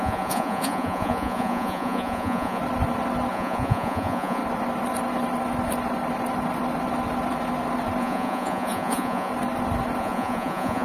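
A steady mechanical hum with a few faint tones in it, running without change, over soft sounds of eating rice by hand: a few faint low knocks and small clicks.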